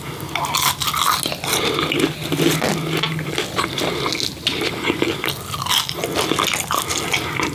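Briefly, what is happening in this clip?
Close-miked eating sounds: irregular crunchy bites and chewing of fried chicken fingers and crinkle-cut fries.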